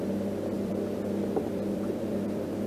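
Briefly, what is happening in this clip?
Boat motor running with a steady, even hum while the boat holds against a dock, with a few faint light ticks over it.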